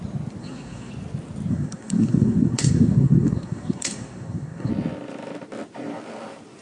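Bare feet crunching and rustling on a pile of wood-chip mulch while a dead stick is picked up out of it, with two sharp cracks about a second apart. Near the end it gives way to quieter room tone.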